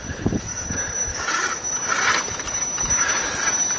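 Electric motor and geared drivetrain of a radio-controlled rock crawler (a custom Axial Wraith) whirring faintly as it crawls slowly up a wooden ramp, with a light knock about half a second in.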